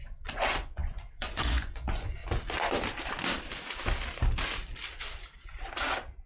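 Cardboard trading-card hobby box being torn open, a run of short tearing and crinkling rasps with one sharp crack about three and a half seconds in.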